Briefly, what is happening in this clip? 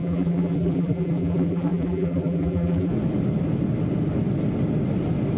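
Steady jet airliner cabin noise, the engines and the rushing air heard from a window seat inside the cabin.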